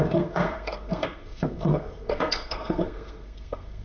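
Irregular small clicks and scrapes of a gloved hand twisting a drain fitting back on at the lower cowl of an outboard motor, busier in the first half and thinning out toward the end.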